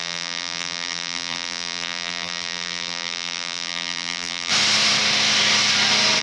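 The Polonez's four-cylinder petrol engine running at a steady speed on a test stand: a continuous hum with a hissy top that cuts in abruptly at the start.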